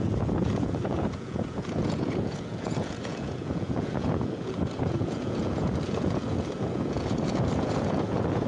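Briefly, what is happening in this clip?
Wind buffeting the microphone over a motorbike engine running steadily as it rides along a rough dirt road, the level rising and falling unevenly.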